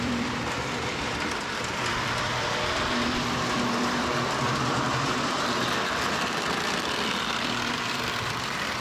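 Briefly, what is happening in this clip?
Lionel O-gauge toy train running on its track.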